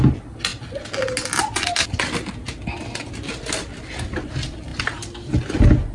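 A plastic colander set down with a thud in a stainless-steel sink, then the crinkling and crackling of a plastic meat packet being torn open. A second thump just before the end as the raw chicken drops out of the packet into the colander.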